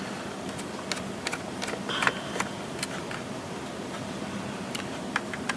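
Small screwdriver working the screws of a metal drive plate: scattered light clicks and ticks of metal on metal, with a brief scrape about one and a half seconds in.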